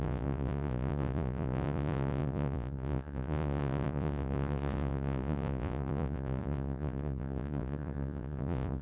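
Motorcycle engine running at a steady cruising speed with a low, even hum, under heavy wind noise rushing over the camera microphone. The sound eases off briefly near the end.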